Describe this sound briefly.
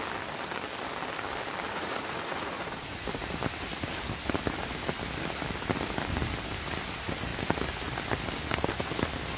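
Heavy rain pouring steadily.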